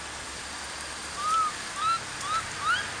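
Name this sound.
monkey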